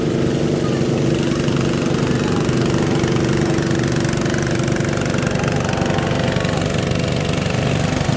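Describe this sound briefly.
Livestock blower running steadily, a loud motor hum under a wide rush of air, blowing over a cow's coat to dry it after washing.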